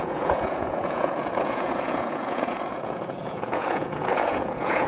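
Skateboard wheels rolling over rough asphalt, a steady rolling noise with a few small bumps along the way.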